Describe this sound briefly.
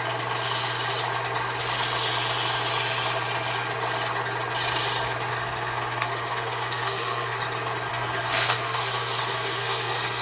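Wood lathe running with a steady motor hum while sandpaper rubs against the spinning hard maple finial.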